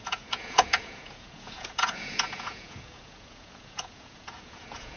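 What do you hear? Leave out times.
Irregular small metallic clicks and taps with brief rustling as terminal nuts and wire ends are handled and fitted onto a small single-phase induction motor's terminal block.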